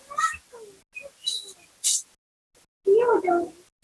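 Mostly near silence, with a few faint small sounds early on and one short vocal sound about three seconds in, about half a second long, that rises then falls in pitch.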